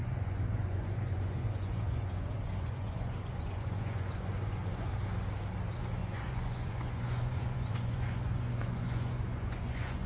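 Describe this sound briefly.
Insects trilling in a steady, high, continuous tone over a low steady hum.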